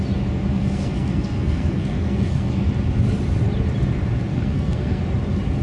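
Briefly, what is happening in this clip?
Steady low drone with a constant hum from a large container ship's engines as it passes close by.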